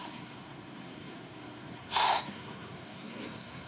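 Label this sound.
deer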